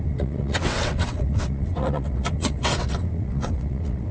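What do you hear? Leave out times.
Small plastic sewing clips clicking onto the edges of layered fabric, with the fabric rustling and sliding on a cutting mat: a faint, irregular string of light clicks.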